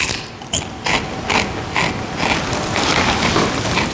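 A bite into a crisp layered seaweed snack made with sesame seeds, nuts and puffed rice, then crunchy chewing at about two crunches a second.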